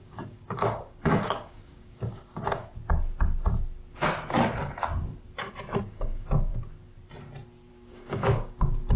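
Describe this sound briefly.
Cardboard jigsaw puzzle pieces being handled and pressed into place on a puzzle board: irregular clusters of small clicks, taps and scrapes with short pauses between.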